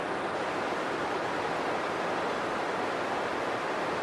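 Steady rush of flowing river water, an even noise that holds level throughout.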